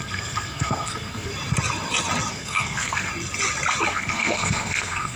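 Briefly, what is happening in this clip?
Light sloshing and splashing of water in a small, shallow rock pool as a worm-baited hand line is jiggled in it, with scattered small taps and clicks.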